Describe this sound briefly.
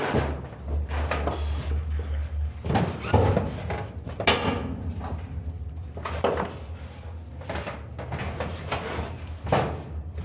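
Irregular knocks and bangs of hand work on a steel-framed ceiling, over a low steady hum.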